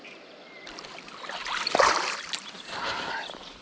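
Water splashing and rustling handling noise around a fly rod and reel, with a sharp knock about two seconds in.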